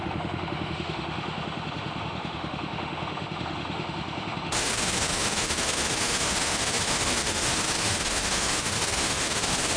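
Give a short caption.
Diesel engine of a 22 hp hydraulic drilling rig running steadily.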